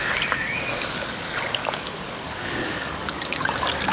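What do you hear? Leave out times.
Water trickling and splashing in a lake margin as a wet carp is lifted out of a soaked sling, with small scattered drips and sloshes.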